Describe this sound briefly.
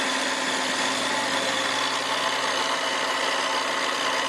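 SIP Hydroptic 8 jig borer running, its boring bar cutting an oversize bore in a cast-iron AMC/Jeep 258 engine block cylinder.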